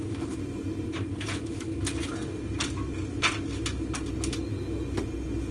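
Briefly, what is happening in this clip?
A steady low mechanical hum at an even level, with scattered light clicks and taps over it.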